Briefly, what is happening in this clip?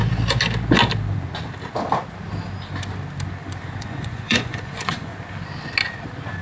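Scattered sharp clicks and light taps of a soldering iron and fingers against a drone remote control's plastic shell and circuit board.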